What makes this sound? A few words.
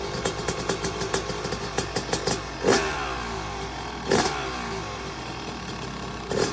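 motorcycle engine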